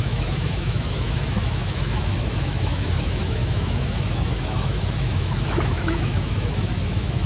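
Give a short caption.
Steady outdoor background noise with a low rumble and a faint high, even tone.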